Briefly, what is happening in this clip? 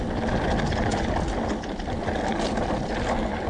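Mountain bike riding fast down loose, rocky dirt singletrack: tyres crunching over dirt and stones, the bike rattling with occasional sharp knocks, and wind rushing on the microphone.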